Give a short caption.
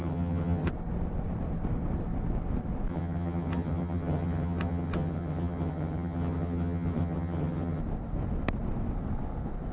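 Kawasaki Versys 650 parallel-twin engine running at steady highway speed under a constant rush of wind and road noise.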